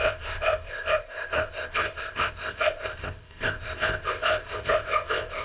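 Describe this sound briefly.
Hacksaw blade cutting across a thin pine strip held in a vise, rasping back and forth in quick, even strokes with a few short pauses.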